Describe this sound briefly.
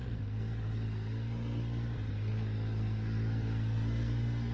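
Quad bike (ATV) engine running under load as it is ridden.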